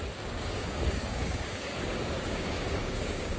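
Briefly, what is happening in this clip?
Choppy sea waves breaking and washing over rocks along the shore, a steady rushing surf, with gusty wind rumbling on the microphone.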